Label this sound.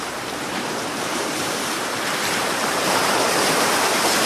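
ocean waves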